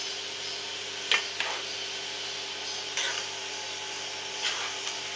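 A spoon scraping and knocking against a non-stick kadhai while gently stirring manchurian balls into thick gravy: about five short scrapes and taps a second or two apart, the loudest about a second in, over a steady background hum.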